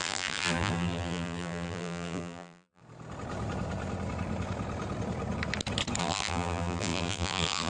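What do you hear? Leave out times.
Car tyre rolling slowly over hard plastic toys, cracking and crunching them in several separate passes, each a cluster of sharp snaps. The car's engine runs low and steady underneath.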